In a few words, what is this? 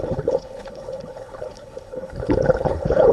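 water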